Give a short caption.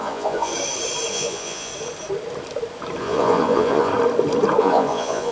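Scuba diver breathing through a regulator.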